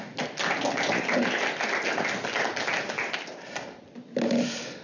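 Audience applauding, a dense patter of many hands clapping that dies away about four seconds in. A short, louder low sound follows near the end.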